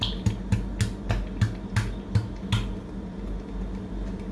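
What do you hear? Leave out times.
Metal spoon clinking and scraping against a metal wok while stirring a thick tomato-and-meat sauce.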